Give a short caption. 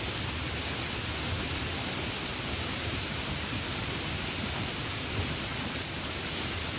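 Heavy rain falling steadily, an even hiss without thunder or other sounds.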